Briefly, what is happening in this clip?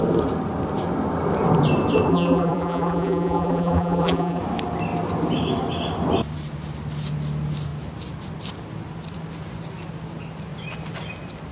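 Birds chirping outdoors.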